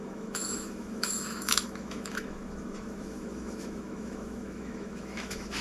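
A few light clicks and taps of small reel parts as the star drag is unscrewed from a Lew's Mach II baitcasting reel and set down on a tray, over a steady low hum.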